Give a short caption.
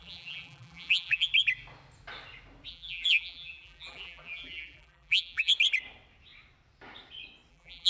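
Red-whiskered bulbul singing.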